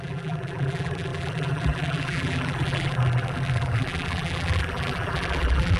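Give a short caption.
Steyr-Puch Pinzgauer off-road truck grinding slowly uphill on a dirt track, its engine working at low revs.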